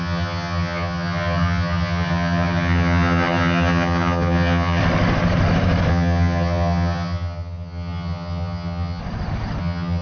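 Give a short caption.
Spray helicopter with a two-bladed main rotor flying low spraying passes.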